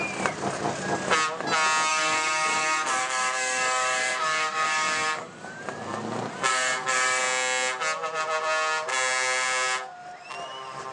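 Truck air horn sounding two long blasts, each about three to four seconds, with a short break between them.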